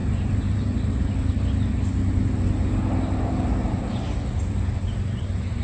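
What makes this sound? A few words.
insects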